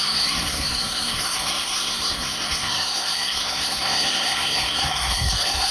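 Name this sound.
RC truck motor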